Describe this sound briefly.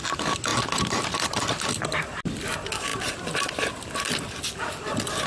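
A metal blade scraping the scales off a whole bhetki (Asian sea bass).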